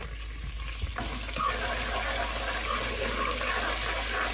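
Cumin and mustard seeds, onion and bay leaves sizzling as they fry in butter in a pot, stirred with a spoon. A sharp knock comes about a second in, and the sizzle is louder after it.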